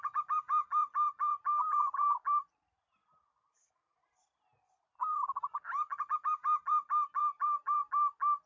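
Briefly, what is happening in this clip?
Zebra dove (perkutut) singing loudly.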